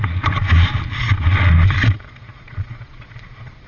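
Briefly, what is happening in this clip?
Wind buffeting an action camera's microphone.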